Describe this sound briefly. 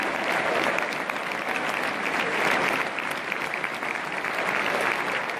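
A large stadium crowd of thousands clapping: dense, steady applause with crowd voices mixed in.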